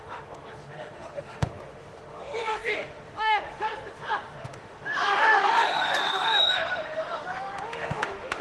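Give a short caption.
Footballers shouting and calling to each other during play.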